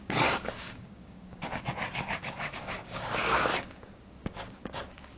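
Scratchy writing strokes as a signature is written: two strokes, then a quick run of short strokes, then a longer sweeping stroke about three seconds in, tapering off after.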